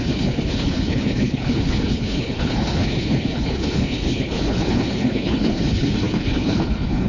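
Freight wagons of a fast parcel train rolling past close by: a loud, steady rumble and rattle of wheels over the rail joints. About six and a half seconds in, the sound thins as the train draws away.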